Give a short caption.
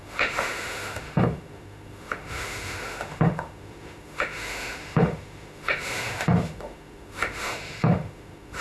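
Kitchen knife cutting a cucumber into strips on a wooden cutting board.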